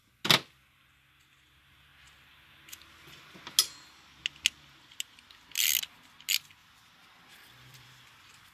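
A small hand ratchet with a number 8 socket is being handled on a bolt. There is a sharp metallic click about half a second in, then scattered light clicks and a couple of short ratcheting rasps around the middle.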